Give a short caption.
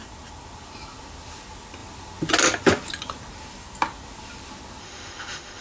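Paintbrush knocking against a white plate used as a watercolour palette.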